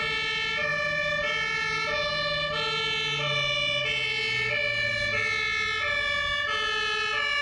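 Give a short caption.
German fire engines' two-tone Martinshorn siren, alternating high and low notes without a break as the trucks drive past.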